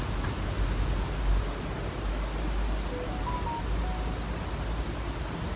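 A small bird calling, about six short, high chirps that each fall in pitch, spaced roughly a second apart, faint over a low background rumble.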